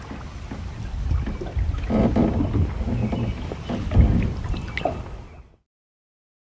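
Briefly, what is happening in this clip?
Water lapping and gurgling against a boat hull, over an uneven low rumble, with a few sharp knocks.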